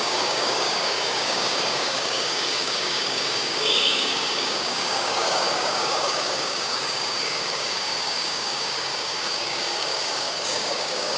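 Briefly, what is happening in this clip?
Steady high-pitched drone of insects in a forest, over a hiss.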